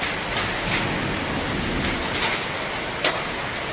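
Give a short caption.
Heavy rain pouring steadily.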